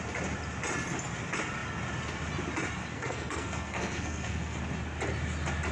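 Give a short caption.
Pakistan Express passenger coaches rolling past close by. Their wheels click sharply and irregularly over the rail joints above a steady rumble.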